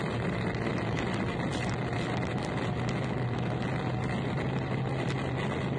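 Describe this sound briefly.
Formula 1 tunnel racing boat's V6 two-stroke outboard engine running hard, loud and steady over heavy wind noise on the microphone.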